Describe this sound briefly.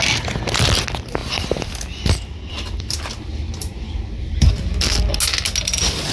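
Handling noise: irregular clicks and knocks as the camera and small plastic pieces are moved about.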